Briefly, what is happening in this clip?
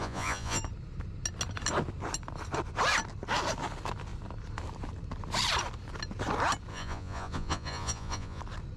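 Fabric tool bag handled with gloved hands, giving irregular rustling, zipper and scraping noises. Metal rods inside give sharp clicks as they knock together.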